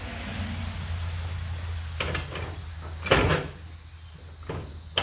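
A heavy steel safe being dragged across a pickup's bed and tipped over the tailgate: a low rumble for about three seconds, then several heavy knocks, the loudest a little past three seconds in and again near the end.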